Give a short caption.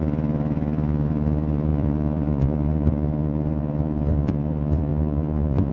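Honda Shadow V-twin motorcycle engine running under way on the road.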